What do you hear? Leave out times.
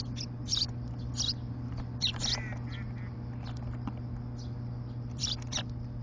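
Eurasian tree sparrows chirping.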